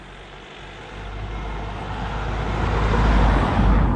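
A car driving past close by on the road, its engine and tyre noise swelling to a peak near the end and then falling away.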